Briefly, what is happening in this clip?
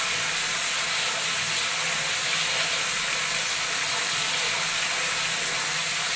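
Tap water gushing hard into a brim-full tiled bathroom tub, an even, steady rush as the tub overflows.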